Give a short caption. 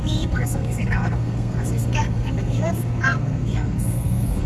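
Steady low drone of a car's engine and road noise heard from inside the cabin while driving, with voices talking over it at times.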